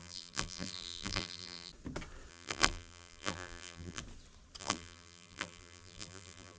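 Footsteps on wooden stairs and boardwalk, an even walking pace with a dull knock about every two-thirds of a second.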